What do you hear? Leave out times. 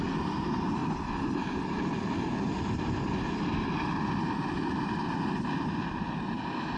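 Portable gas camping burner running turned right up, its flame giving a steady, even rushing hiss as the pot heats.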